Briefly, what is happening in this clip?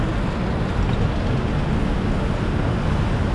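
Steady wind and road rumble from riding a bicycle.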